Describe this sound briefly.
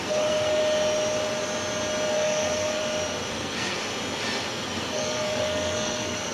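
Hermle C42 five-axis CNC machining center running in a machine shop.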